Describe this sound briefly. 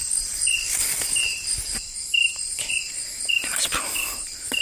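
Night chorus of crickets and other insects.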